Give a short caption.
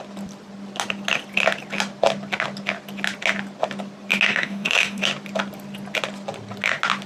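Slate pencil being bitten and chewed close to a microphone.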